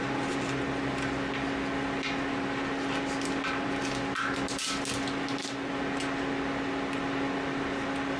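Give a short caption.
Scattered small clicks and taps of gloved hands and a tool working tubeless rim tape onto a mountain-bike rim.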